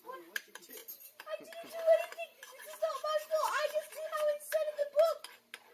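A metal utensil scraping and clinking inside a metal ladle of burnt, hardened honeycomb sugar, in short irregular knocks and scrapes.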